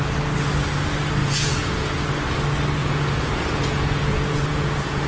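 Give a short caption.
Formation of military helicopters flying over in the distance, their rotors making a steady low drone, with a few brief clicks.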